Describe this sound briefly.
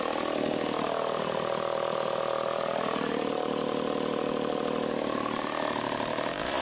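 Homelite Super XL two-stroke chainsaw running after standing unused for weeks.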